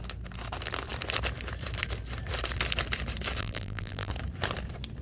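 Plastic snack bag crinkling continuously as it is cut open with scissors and handled over a bowl.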